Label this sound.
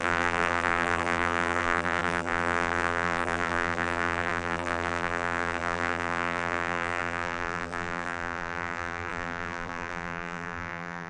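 applause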